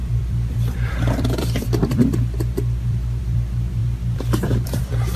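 Cardboard retail box being handled and turned over in the hands: light scraping, rubbing and tapping of the cardboard in two spells, about half a second in and again near the end, over a steady low hum.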